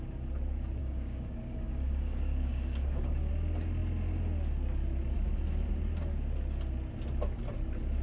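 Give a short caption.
Doosan DX55 mini excavator's diesel engine running steadily under load, heard from the cab. A whine rises and falls as the hydraulics work the boom and bucket, with a few sharp knocks along the way.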